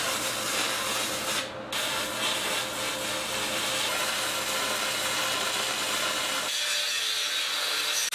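Angle grinder grinding steel tubing, a steady rasping hiss. It breaks off briefly about one and a half seconds in, and about six and a half seconds in it turns higher and thinner.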